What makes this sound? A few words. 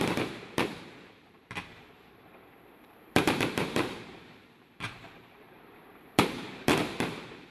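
fireworks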